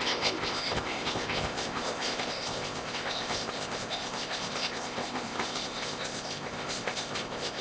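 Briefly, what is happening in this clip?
Caterpillar crawler bulldozer running, its diesel engine under a dense, steady clatter of its steel tracks.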